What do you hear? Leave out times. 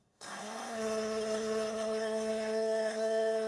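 Stick blender running in a steel pot of lye water and melted oils, blending cold process soap batter toward emulsion.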